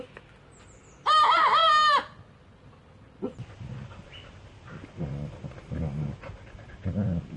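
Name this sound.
chicken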